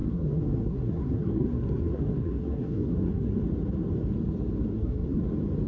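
Airliner cabin noise during the landing roll, ground spoilers raised: a steady, deep rumble of the engines and the wheels on the runway.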